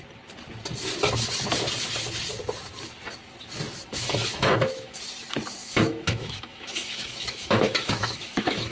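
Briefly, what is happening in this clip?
Wooden spatula stirring thick tomato spaghetti sauce in a pot, knocking and scraping against the pot in irregular strokes, with some liquid sloshing.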